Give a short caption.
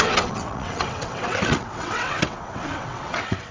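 Small electric motor and gear drive of an RC4WD Defender 90 scale rock crawler running as it climbs over rocks, with several sharp clicks and knocks of the tyres and chassis against stone.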